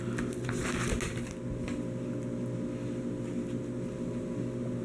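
Plastic card-binder sleeves rustling and crinkling briefly as they are handled, about a second in, over a steady low electrical hum.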